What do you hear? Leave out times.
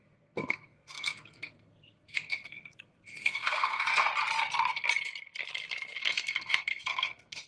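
Glass jar of milk being handled: a run of clinks and taps.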